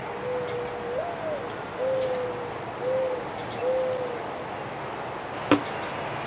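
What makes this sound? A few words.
dove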